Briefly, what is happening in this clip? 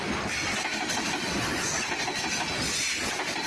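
Freight train of coal hopper wagons rolling past close by, the wheels clattering over the rail joints in a steady, rapid clickety-clack.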